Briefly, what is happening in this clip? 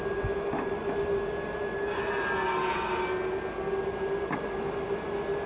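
Bosch GTS 10 J table saw and a Record Power CX2500 dust extractor running, with a steady high whine.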